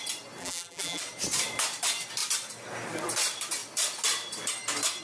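Kitchen pan and utensils clattering: a busy run of sharp knocks and clinks.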